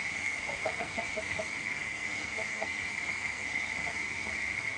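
Crickets chirping in a steady, high-pitched night chorus, with a few faint short calls from another animal about half a second in.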